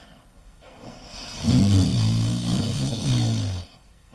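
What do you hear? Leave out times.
A person snoring.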